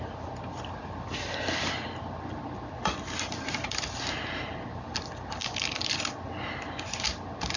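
Hands shifting and turning a sheet of polymer clay on paper: a soft rustle of the paper, then a scatter of small clicks and taps, busiest from about three to six seconds in.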